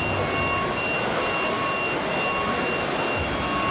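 Hydraulic pump whine of 1:14-scale RC excavators, a thin high whine that switches on and off in short stretches as the machines move, over a steady hiss.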